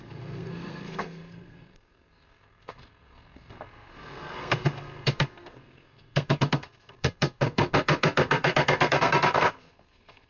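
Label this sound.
knocking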